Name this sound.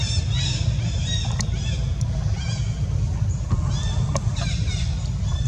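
animal call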